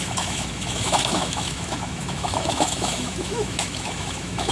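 Water splashing in short, irregular bursts as a hooked fish thrashes at the surface and a landing net is worked through the shallows, over a steady low rush of wind and river.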